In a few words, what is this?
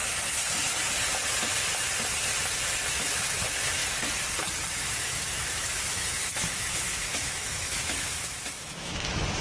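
hiss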